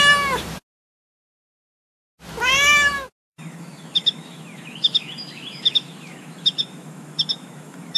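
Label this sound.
cat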